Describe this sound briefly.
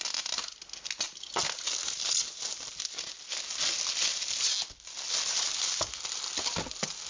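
Plastic shrink-wrap being torn off a cardboard kit box and crumpled by hand: continuous crinkling and tearing, with many small crackles and brief pauses.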